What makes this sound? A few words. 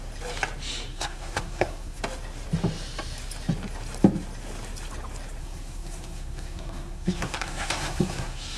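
handled objects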